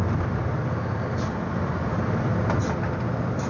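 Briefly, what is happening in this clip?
Vehicle engine and road noise heard from inside the cabin while driving on a winding road: a steady low drone whose pitch shifts a couple of times, with occasional light clicks or rattles.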